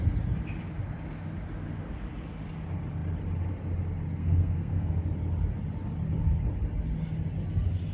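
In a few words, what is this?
bird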